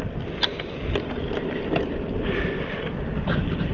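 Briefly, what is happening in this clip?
Road bike riding on smooth asphalt: a steady rush of wind over the camera microphone mixed with tyre noise, with a few scattered sharp clicks from the bike.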